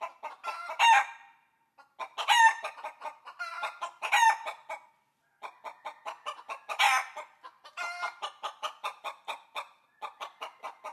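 Chickens clucking in quick runs of short calls, broken by a few louder, drawn-out squawks. The calling stops briefly twice.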